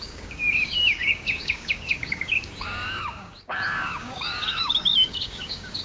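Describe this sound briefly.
Songbirds chirping and trilling in a continuous chorus of short, high calls over a faint steady outdoor background. There is a brief break in the sound late on.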